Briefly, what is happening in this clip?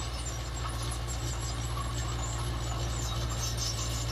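Komatsu D20P crawler bulldozer's diesel engine running steadily, with squealing and clatter from its steel tracks.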